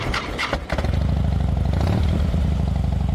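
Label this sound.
motorcycle engine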